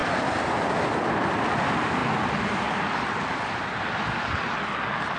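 A car driving past on the highway: tyre and road noise that swells to its loudest a second or two in, then slowly fades.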